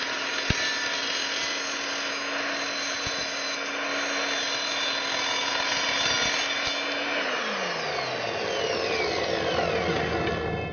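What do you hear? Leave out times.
Evolution 10-inch sliding miter saw making two metal cuts. Each time the motor whines slowly up to speed, the blade screeches through metal with a harsh high-pitched noise, and the motor winds down with a falling whine. The first cut is through an aluminum drop-ceiling grid strip.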